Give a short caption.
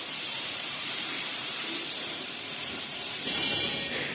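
Fiber laser tube cutter's bevel cutting head at work: a loud, steady hiss of assist gas jetting from the nozzle during the cut.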